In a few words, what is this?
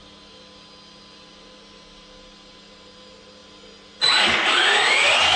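RC car motor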